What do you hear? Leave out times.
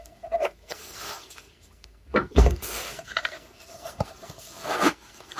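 Handling a small kraft cardboard box: a blade slitting the seal sticker, the inner tray sliding out of its sleeve, and rustling of a cotton pouch in shredded paper fill, with scattered scrapes and a few sharp knocks.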